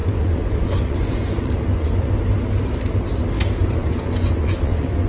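Small paper snips cutting around an image in cardstock: a few faint, separate snips, over a steady low hum.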